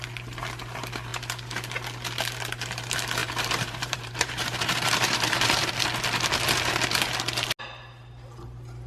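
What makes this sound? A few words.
hair clippers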